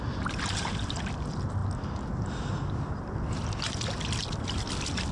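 Water splashing and trickling in a landing net as a small brook trout thrashes and is handled in shallow stream water, with several short sharp splashes over a steady stream murmur.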